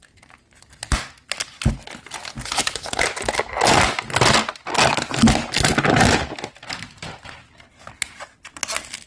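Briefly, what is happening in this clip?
The wrapper of an L.O.L. Surprise Mini Sweets toy package being torn and peeled open by hand, with crinkling and rustling in irregular bursts.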